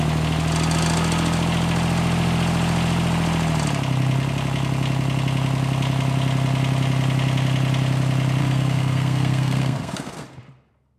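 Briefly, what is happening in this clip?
John Deere 332's 16 hp Yanmar three-cylinder diesel starting at once and running, a test start right after a new fuel filter and bleeding the fuel system.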